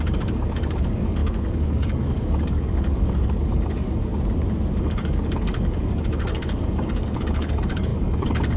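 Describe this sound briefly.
A freight train of covered hopper cars rolling past at speed: a steady rumble of steel wheels on rail, broken by frequent clicks and clanks.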